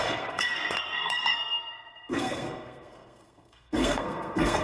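Metal clanking from tools and parts being worked under a truck. Loud bursts of clatter fade away in turn, and a sharp metallic clink about half a second in keeps ringing for over a second.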